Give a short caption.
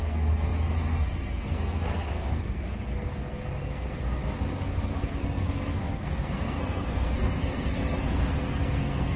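Semi-truck's diesel engine running with road noise, heard from inside the cab while driving.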